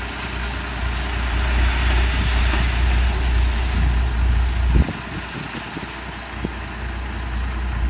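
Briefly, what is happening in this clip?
Dongfeng dump truck's diesel engine running hard to drive the hydraulic hoist as the loaded bed tips, with soil spilling out of the tailgate.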